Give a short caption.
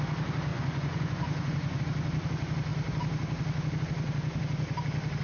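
Road traffic at a city intersection: car engines running and idling with a steady low rumble.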